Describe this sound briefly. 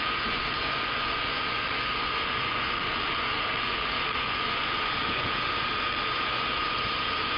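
Fishing boat's engine running steadily and loudly, a constant drone with a high whine held at one pitch throughout.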